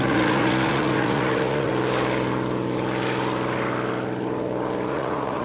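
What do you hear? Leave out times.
P-51 Mustang's V-12 piston engine and propeller in a flyby: a loud, steady drone that fades gradually as the fighter climbs away.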